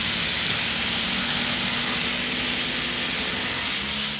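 Five Makita 40V XGT cordless impact drivers and impact wrenches running together, driving 10-inch timber screws, their hammer mechanisms impacting rapidly under load. The din stops abruptly near the end as the screws go home.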